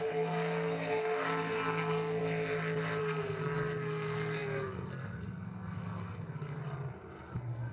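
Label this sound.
boat engine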